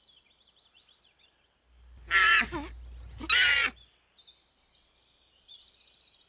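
Two short, loud animal calls about a second apart, over faint high-pitched bird chirping.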